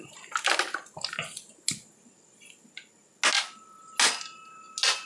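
Earphones being picked up and handled: faint rustling of the cable, then three sharp clicks, a little under a second apart, in the second half.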